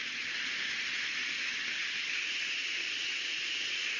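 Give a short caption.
Wind rushing over an action camera's microphone on a moving motorcycle: a loud, steady hiss. Underneath.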